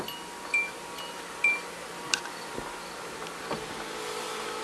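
Power sunroof motor of a 2004 Hyundai Elantra running with a faint steady hum as the glass panel slides closed, starting about halfway through and growing slightly louder. Near the start come three short high chirps about a second apart, then a click.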